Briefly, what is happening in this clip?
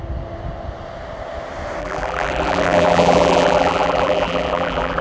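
Military jet aircraft passing by.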